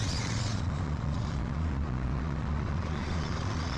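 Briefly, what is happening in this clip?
Traxxas e-Revo electric RC monster truck driving, its motor, drivetrain and tyres making a loud, rough rushing noise.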